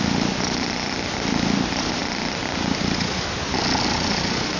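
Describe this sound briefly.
Two-month-old Maine Coon kitten purring steadily, faint and close.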